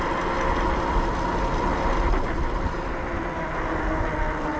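Dual Bafang hub motors of a 72 V fat-tire electric bike whining steadily under way, over a heavy rush of wind and tire noise; the whine drops a little in pitch near the end as the bike eases off.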